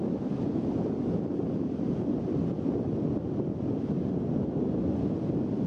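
Steady wind blowing on the microphone over the continuous rush of surf breaking on a sandy beach.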